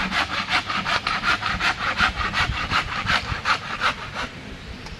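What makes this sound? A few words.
scraping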